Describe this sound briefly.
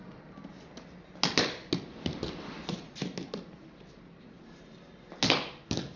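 Cricket ball knocking off a bat and bouncing on a concrete floor.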